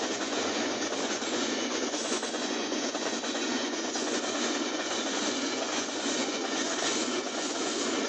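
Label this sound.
freight train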